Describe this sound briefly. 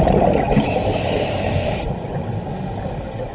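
Scuba regulator breathing heard underwater.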